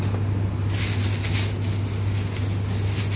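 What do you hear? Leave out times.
Steady low hum of a supermarket's refrigerated produce display case.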